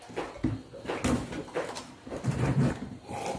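Kitchen knife slicing through packing tape and scraping along a cardboard box, in several irregular strokes, with the cardboard flaps knocking and rustling.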